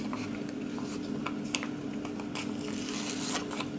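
Paper sticker sheets being handled: faint rustles and small clicks, with a longer rasp of a sticker peeling off its backing about three seconds in.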